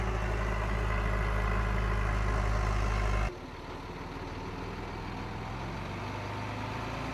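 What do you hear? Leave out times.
Heavy diesel engines of earthmoving machinery running steadily with a deep hum.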